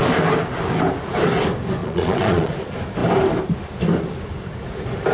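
Handling noises: a few short rustles and scrapes, with light knocks, as goods are picked up and looked through.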